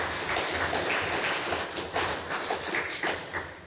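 Audience applauding: many scattered hand claps together, fading near the end.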